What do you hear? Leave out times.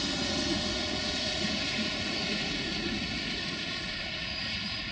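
Quadcopter drone in flight: a steady whine of several held tones from its propellers, slowly getting quieter.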